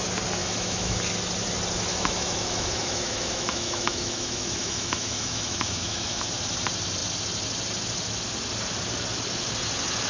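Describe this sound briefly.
Tennis serves.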